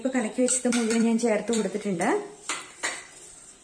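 Metal spoon scraping and clinking against a stainless steel pot while stirring soup: a squeaky scrape that holds its pitch for about two seconds and then dips, with several sharp clinks.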